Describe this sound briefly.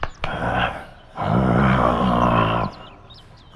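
A man growling like an animal.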